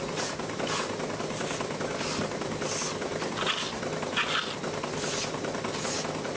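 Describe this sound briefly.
Sheep milking machine running.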